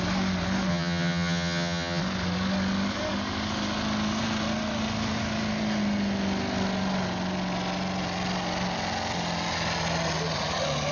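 Ford Super Duty diesel pickup pulling a sled at full throttle, its engine held at a steady high rpm under heavy load with a loud rush of exhaust. About nine seconds in, the rpm falls away as the truck comes off the throttle at the end of the pull.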